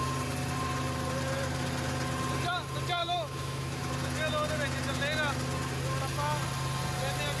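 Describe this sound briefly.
New Holland 5620 tractor's diesel engine running steadily at working speed, powering a tractor-drawn straw reaper, with a constant deep hum.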